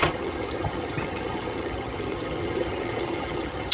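Bowman Chrome baseball cards being handled and flipped through by hand: a click just after the start, a sharper one near the end, and faint ticks in between.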